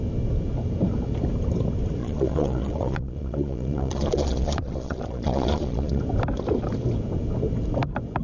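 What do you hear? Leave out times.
Steady low rumble of wind buffeting the camera microphone on an open bass boat.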